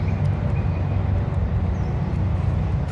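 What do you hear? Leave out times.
Outdoor ambience: a steady low rumble with a few short, faint high chirps and scattered light clicks.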